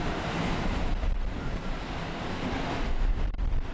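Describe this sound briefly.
Electric commuter train running close below.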